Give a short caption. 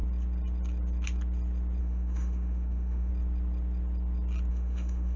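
Floral shears snipping through a strip of Velcro hook tape: a handful of short, sharp snips scattered through.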